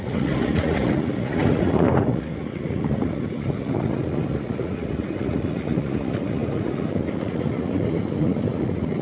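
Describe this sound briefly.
Wind buffeting the microphone of a phone carried on a moving vehicle.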